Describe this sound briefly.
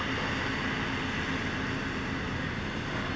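Gas drilling rig machinery running on the well pad: a steady industrial drone with a hum and high whining tones that slowly rise and fall.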